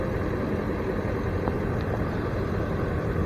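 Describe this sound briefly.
A vehicle engine idling, a steady low hum under even background noise.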